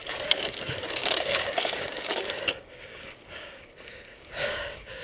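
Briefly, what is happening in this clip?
Mountain bike ridden fast over a rough forest dirt track.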